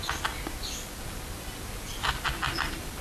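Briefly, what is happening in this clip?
Felting needle stabbing repeatedly through wool into a foam felting pad, stabbing a strand into place. It comes as faint short runs of quick, soft ticks with pauses between.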